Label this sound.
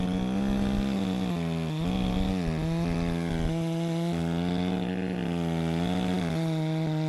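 chainsaw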